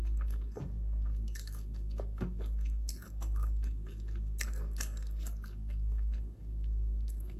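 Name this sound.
chewing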